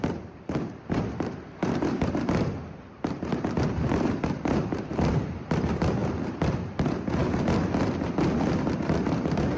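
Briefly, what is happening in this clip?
Kerala temple-festival fireworks (vedikkettu).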